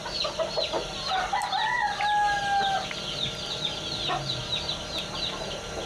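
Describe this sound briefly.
Newly hatched chicks peeping constantly in quick, high chirps.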